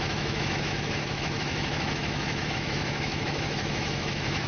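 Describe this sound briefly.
Band sawmill ripping lengthwise through a large teak log: the machine and blade run in the cut with a steady, even drone that does not change.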